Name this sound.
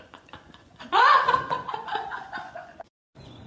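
laughter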